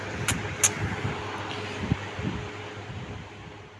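A golden retriever moving about on a marble floor: two sharp clicks about half a second and a second in, and a few soft thumps, over a steady low room hum.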